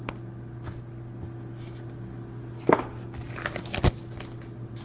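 Trading cards and foil packs handled on a tabletop: a sharp tap about three seconds in, then a quick flurry of clicks and crinkles with a dull thump. A steady low hum sits underneath.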